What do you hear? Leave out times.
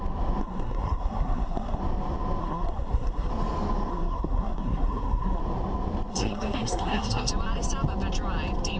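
Steady low road and engine rumble inside a moving car's cabin, picked up by a dashcam behind the windscreen.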